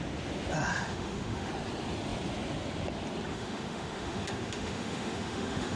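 Ocean surf washing steadily against a rocky shoreline, with a brief vocal noise about half a second in and a few light clicks near the end.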